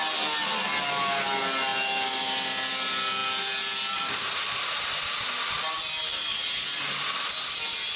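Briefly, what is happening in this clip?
Electric angle grinder with a thin cut-off disc cutting through sheet-steel floor panel: a continuous loud grinding screech, the motor's whine rising and falling in pitch as the disc bites and is eased off.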